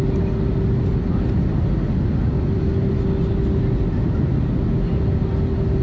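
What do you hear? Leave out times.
Airbus A321neo cabin noise on approach: a steady roar of engines and airflow with a steady hum.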